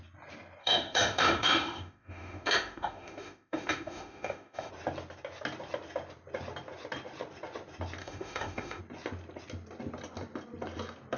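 Several sharp metal clinks against a steel bowl, then a wire whisk beating semolina cake batter in the steel bowl: a long run of quick, light scraping and clinking strokes as the baking soda and baking powder are mixed in.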